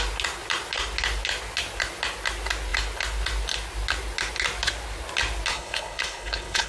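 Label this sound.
scraping tool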